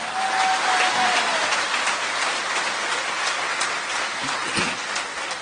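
Audience applauding, the clapping steady and slowly tapering off toward the end.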